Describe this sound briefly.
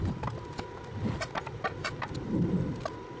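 Steel channel and angle-iron pieces knocking and clinking against each other and the concrete as they are moved and set in place, a series of sharp irregular clanks. Chickens cluck now and then in the background.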